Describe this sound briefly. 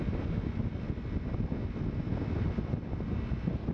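Wind rush and a low engine and road rumble on a motorcycle's onboard camera microphone while riding at speed on a dual carriageway.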